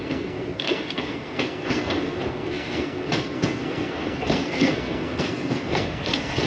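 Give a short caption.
Six-car electric train of two coupled JR West 115-series sets approaching and rolling past, its wheels clicking over the rail joints. The sound grows steadily louder as the train draws near and passes close by.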